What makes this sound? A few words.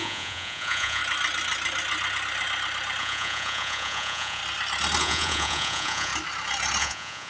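tractor engine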